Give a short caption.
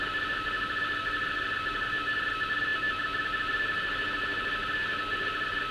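Radioteletype (RTTY) signal from an HF shortwave receiver's speaker: a continuous two-tone warble as the transmission shifts rapidly between two close pitches, over steady band hiss. It is a navigational warning broadcast being received and decoded.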